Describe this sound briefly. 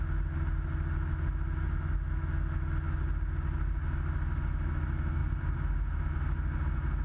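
Engine and propeller of a Minimax ultralight airplane running steadily in flight.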